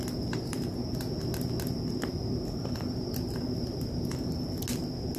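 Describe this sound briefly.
Wood fire crackling faintly in a metal fire ring.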